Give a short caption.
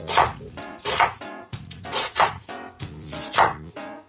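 A wide-bladed knife chopping a white onion on a wooden cutting board, each stroke a sharp knock of the blade against the wood.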